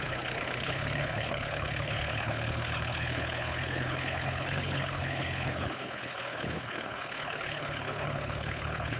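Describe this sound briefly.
Compact tractor's diesel engine running under load as it pulls a disc plough through dry rice-field soil, with a few short knocks along the way.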